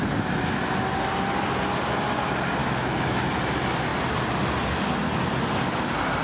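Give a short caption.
Heavy lorries driving past at a roundabout one after another: diesel engines running and tyres on the road, a steady traffic sound that changes abruptly a few times as one truck gives way to the next.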